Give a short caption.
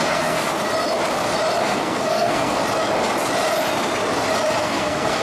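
Norfolk Southern double-stack intermodal freight train's well cars rolling past at speed: a loud, steady rumble and rattle of steel wheels on rail, with a steady ringing wheel squeal running through it.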